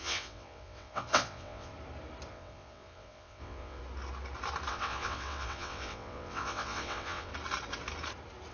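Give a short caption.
A knife cutting a lemon on a plastic cutting board, with faint soft clicks.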